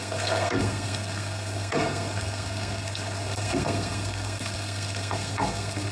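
A spoon stirring savoy cabbage, pork ribs and sausages in a frying pan, with a faint sizzle and four or five sharp knocks of the spoon against the pan.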